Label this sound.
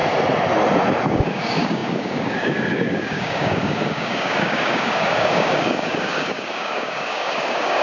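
motorboat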